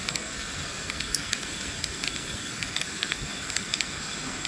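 Wind rumbling steadily on the microphone, with faint short high ticks repeating irregularly a few times a second.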